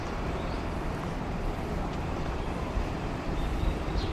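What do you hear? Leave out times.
Street traffic.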